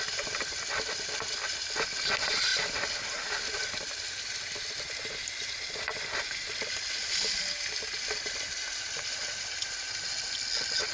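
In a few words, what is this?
fish splashing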